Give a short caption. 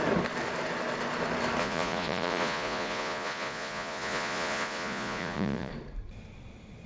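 Countertop blender starting up and running steadily, grinding onion, garlic, ginger, fresh herbs and spices into a smooth wet paste.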